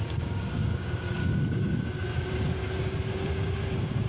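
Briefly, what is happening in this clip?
Engwe Engine Pro e-bike picking up speed downhill: the electric hub motor gives a steady whine that rises slightly in pitch as speed builds. Wind rushes over the microphone, along with the fat tyres on a wet road.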